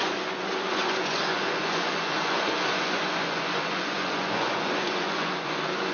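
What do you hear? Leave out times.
Running machinery of a polystyrene foam food-container production line: a steady loud din with a low hum.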